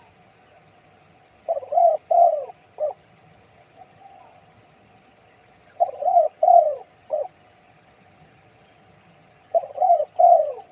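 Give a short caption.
Spotted dove cooing.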